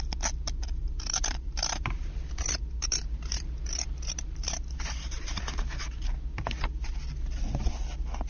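Close-up scratching and rustling of a small sheet of sandpaper handled with the fingers, in many short, quick strokes. Later, a thin plywood puzzle sheet is picked up and handled, with a single knock about seven and a half seconds in.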